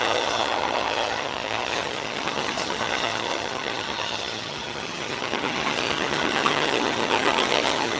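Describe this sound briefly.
BNSF intermodal freight train's container and trailer cars rolling past, wheels clattering over the rail joints.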